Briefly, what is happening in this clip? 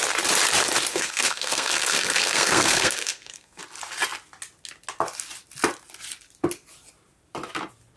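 Plastic MRE ration pouch and its packets crinkling and tearing as the ration is opened and unpacked.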